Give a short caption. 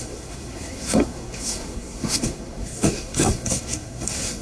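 Thin wooden poles being fitted by hand into a log shelter frame: scattered light knocks and rubs of wood on wood.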